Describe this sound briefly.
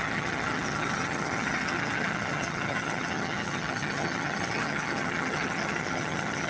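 SAME farm tractor's diesel engine idling steadily.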